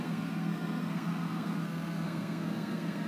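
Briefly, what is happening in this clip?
John Deere S680 combine harvester running under load as it harvests wheat and unloads grain through its auger, with the tractor pulling the chaser bin alongside.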